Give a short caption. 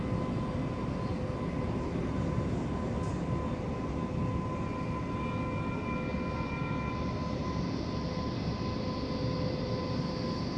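Sacramento RT light rail train heard from inside the car while running: a steady rumble of wheels on rail with a constant electric hum.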